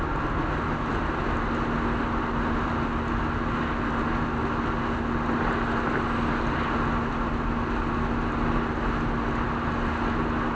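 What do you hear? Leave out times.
A car cruising at highway speed, heard from inside the cabin: steady road noise with a low engine drone.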